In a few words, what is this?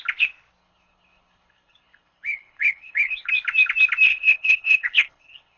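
bird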